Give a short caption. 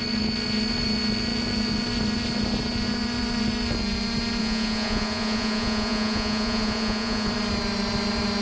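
Quadcopter drone's motors and propellers whining steadily, heard close from its own onboard camera, over a rough low rumble.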